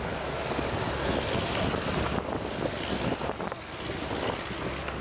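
Lockheed C-130H Hercules's four Allison T56 turboprop engines running at high power with a deep steady drone as the aircraft rolls away down the runway, mixed with wind buffeting the microphone.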